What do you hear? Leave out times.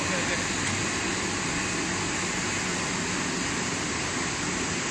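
Rubber hose extrusion production line running.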